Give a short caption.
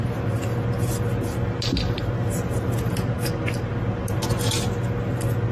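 Steady low hum of an air purifier running, with a few light taps and clicks of glass nail polish bottles and plastic swatch sticks being handled on the table.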